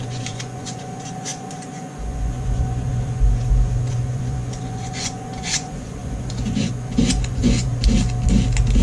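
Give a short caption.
220-grit sandpaper rubbed by hand over the Acraglas epoxy filling a chip in an antique revolver grip.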